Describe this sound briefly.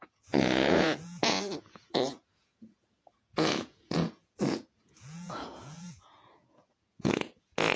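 A string of farts, about fifteen one after another with dead-silent gaps between.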